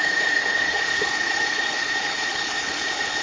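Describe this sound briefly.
Electric stand mixer running at a steady speed.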